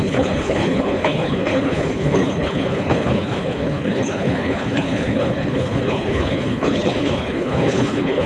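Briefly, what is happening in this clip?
Passenger train running through a railway tunnel: a loud, steady rumble of wheels on rails with clatter, heard from an open coach doorway.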